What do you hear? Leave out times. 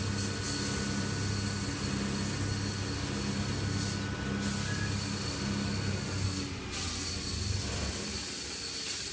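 CNC lathe turning a metal bar: the spindle drive hums under a steady hiss and a thin high whine.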